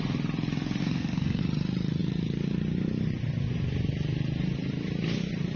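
Engine of an old Toyota "Buaya" tow truck running steadily close by: a low, even drone.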